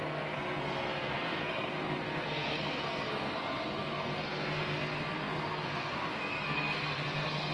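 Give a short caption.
Jet airliner engines running steadily: an even rush of noise with a low hum and a thin high whine.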